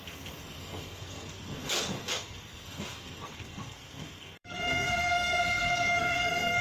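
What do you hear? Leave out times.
Passenger train running, heard from inside a moving coach.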